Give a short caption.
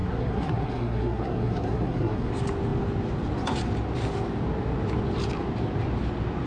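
Steady machine hum over a low rumble, with a few sharp clicks.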